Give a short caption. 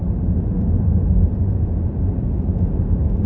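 Car driving on an open road.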